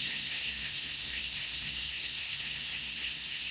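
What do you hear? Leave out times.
Speedone Torpedo rear hub freewheeling, its ratchet clicking so fast it makes a loud, continuous buzz as the wheel spins with the cassette still.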